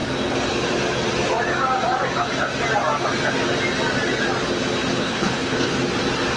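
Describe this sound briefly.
Fire truck engine running steadily.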